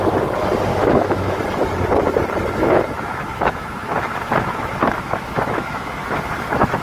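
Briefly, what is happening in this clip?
Bus running along a hill road, heard from inside at an open window: steady road and wind noise with many irregular knocks and rattles from the body.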